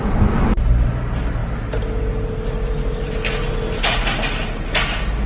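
Telephone ringback tone of an outgoing call: one steady ring lasting about two seconds, over the low steady rumble of a car, with a few short clicks and knocks.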